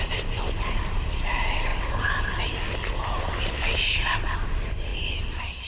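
Whispering voices over a steady low rumble, with faint scattered crackles, fading out at the very end.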